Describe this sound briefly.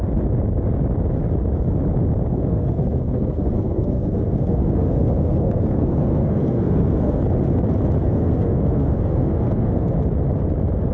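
Yamaha V-Max 1200's V4 engine running at a steady cruise, mixed with heavy wind noise on the microphone. It stays loud and even throughout, without revving up or down.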